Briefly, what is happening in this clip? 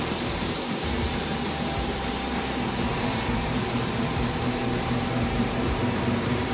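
Gravity-feed paint spray gun hissing steadily on compressed air while spraying base coat onto a car body, over a steady low hum.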